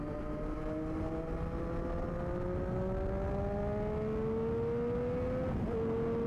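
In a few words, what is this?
motorcycle engine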